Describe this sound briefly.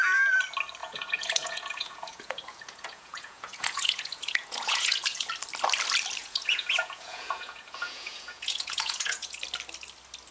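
A duckling splashing and bathing in water in a stainless-steel kitchen sink, in irregular bursts of splashes and drips with short quieter gaps between them.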